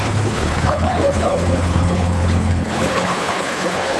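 A boat's engine running with a low, steady hum that grows stronger about half a second in and drops back sharply near three seconds in, as the throttle eases off. People talk in the background.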